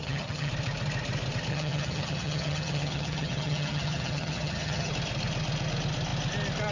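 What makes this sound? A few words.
motorcycle engine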